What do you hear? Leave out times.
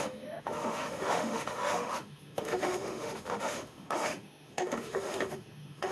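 A spoon stirring and scraping through thick mango pulp and sugar in an aluminium pot, in repeated rasping strokes.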